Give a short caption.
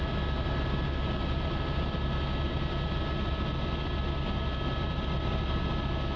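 Helicopter cabin noise in flight: a steady low rotor and engine drone with a high whine held at a constant pitch, heard from inside the cabin.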